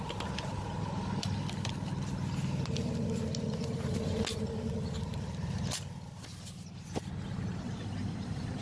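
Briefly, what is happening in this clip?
Waterfowl calling.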